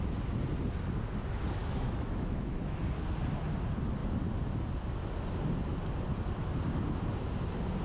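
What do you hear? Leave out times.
Steady rush of wind across the microphone of a camera on a moving motorbike, with the motorbike's engine and tyre noise running underneath.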